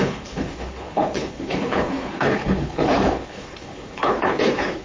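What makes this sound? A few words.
snake rack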